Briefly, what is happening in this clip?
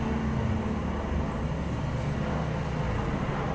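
Steady low background rumble.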